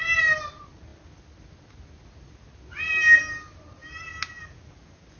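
Domestic cat meowing: four short meows a second or more apart. The third is faint, with a small click in it, and the last starts near the end.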